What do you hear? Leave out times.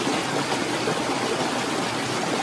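Small waterfall splashing over rocks: a steady, even rush of falling water.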